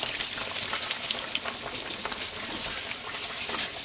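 Hot oil bubbling and crackling hard around a breaded pork cutlet frying in a small pan, a steady hiss full of small pops, with a louder burst of crackle just before the end.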